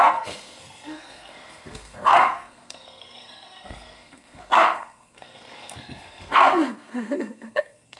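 Boston terrier barking: four loud single barks about two seconds apart, aimed at a toy wand it dislikes being waved at it.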